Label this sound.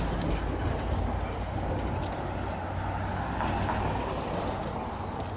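traffic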